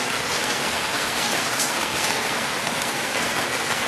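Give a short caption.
Steady rain falling on roof tiles and a paved courtyard, with a few sharper single drops standing out now and then.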